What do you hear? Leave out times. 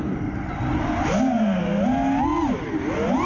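FPV quadcopter's motors whining, their pitch rising and falling repeatedly as the throttle is punched and eased.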